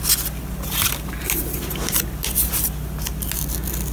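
Small red-handled scissors snipping white paper in short, irregular cuts, about a dozen snips.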